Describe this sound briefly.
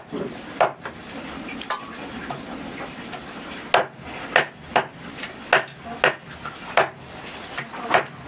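Large kitchen knife chopping through a raw chicken on a round wooden chopping block.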